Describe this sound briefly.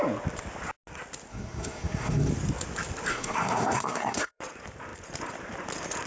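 Karelian Bear Dogs play-fighting, giving short yelps and calls.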